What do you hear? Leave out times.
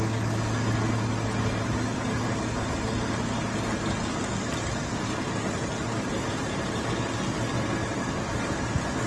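Crane machinery running steadily while lifting a heavy boat, a low engine hum over a wash of mechanical noise.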